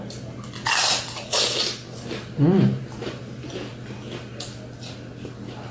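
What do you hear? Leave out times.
Close-up crunching and chewing of crispy fried food.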